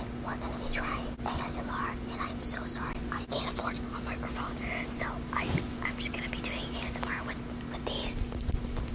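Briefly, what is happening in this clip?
A girl whispering close to the microphone, ASMR-style, over a steady low hum.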